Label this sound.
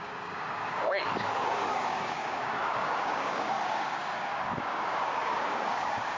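pedestrian signal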